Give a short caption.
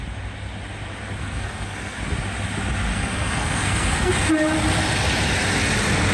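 Class 150 Sprinter diesel multiple unit pulling away and passing close by. Its underfloor diesel engine is running under power over steady rail noise, growing louder as it nears.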